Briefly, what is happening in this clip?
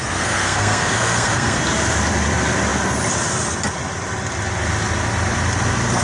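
Engine and road noise of a moving vehicle heard from inside its cab: a steady low rumble that swells louder and eases off as it drives along the highway.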